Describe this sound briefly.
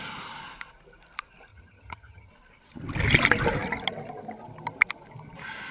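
Scuba diver breathing through a regulator underwater.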